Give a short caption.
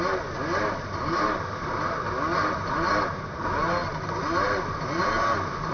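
Two-stroke jet ski engine running at speed.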